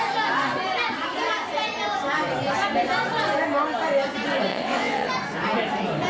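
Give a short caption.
Many schoolchildren's voices talking over one another: a steady hum of classroom chatter with no single voice standing out.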